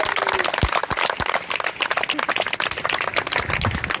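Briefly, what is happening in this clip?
A group of students clapping their hands together in applause.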